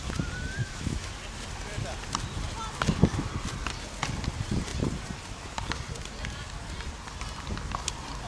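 Footsteps on sand, soft scattered thumps with one sharper knock about three seconds in, over a steady outdoor noise bed, with faint distant voices.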